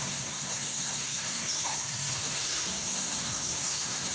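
Potato slices with tomato sizzling steadily in oil and a little added water in a pan, simmering as they soften. One light knock about two seconds in.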